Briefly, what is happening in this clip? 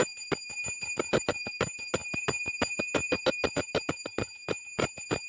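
Small brass puja hand bell (ghanta) rung rapidly and without a break.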